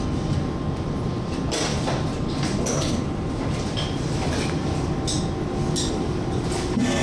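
Dräger Primus anesthesia machine running its self-test: a few irregular sharp clicks, about five in all, over a faint steady hum, with a duller knock near the end.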